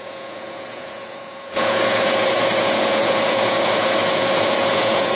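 Refrigerant recovery machine running, its compressor and cooling fan giving a steady whir with a constant hum. It is drawing the last vapor refrigerant out of an empty disposable tank. The sound gets much louder about two seconds in and stays level to the end.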